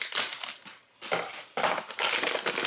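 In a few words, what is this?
plastic bag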